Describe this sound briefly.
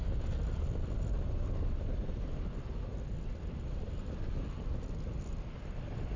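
Jet airliner engines rumbling steadily.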